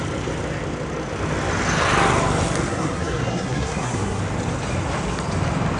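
A motor vehicle's engine running steadily on the move, with wind on the microphone and road noise. The noise swells briefly about one and a half seconds in.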